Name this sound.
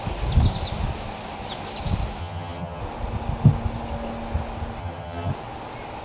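outdoor ambience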